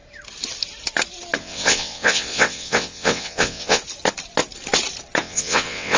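A machete-type blade chopping into split bamboo slats, a run of sharp, evenly spaced wooden knocks at about three a second.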